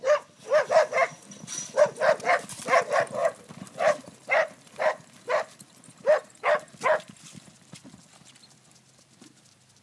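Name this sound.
dog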